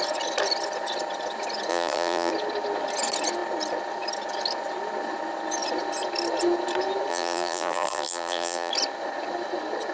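Small handling sounds of hand soldering work: scattered clicks and taps as thin wire and a perforated matrix board are moved on a silicone mat. A quick cluster of clicks comes about seven and a half seconds in, over a faint steady hum.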